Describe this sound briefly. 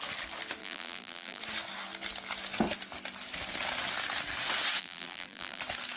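Newspaper crinkling and rustling as a wrapped stone is unwrapped by hand.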